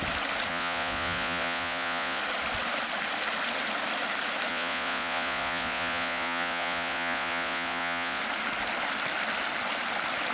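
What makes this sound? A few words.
stream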